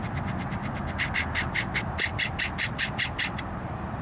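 A bird calling: a rapid series of short, sharp, high notes, faint and quick at first, then louder and a little slower from about a second in, stopping just before the end.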